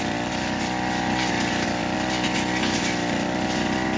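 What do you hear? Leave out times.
Backpack brush cutter's small engine running at cutting speed, steady, with occasional sharp clicks.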